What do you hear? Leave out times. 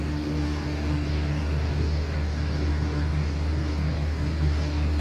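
Steady low hum of a standing diesel-hauled passenger train, its engines idling at the platform.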